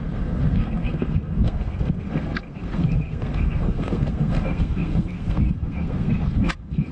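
Wind buffeting the microphone of a GoPro worn on a walking dog's harness, a rough gusting rumble with the bumps of the dog's movement. A faint, high chirp repeats about three times a second, and there are a couple of sharp clicks.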